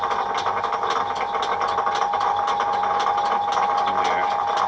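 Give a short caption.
Cutting tool chattering against a cast iron brake disc spinning on an old South Bend 14.5-inch lathe: a steady, high-pitched squeal that rises in pitch as the cut begins.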